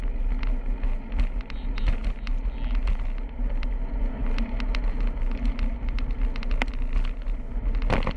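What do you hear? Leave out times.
Riding a bicycle: a steady rush and rumble of wind and road on the microphone, with frequent small rattles and knocks.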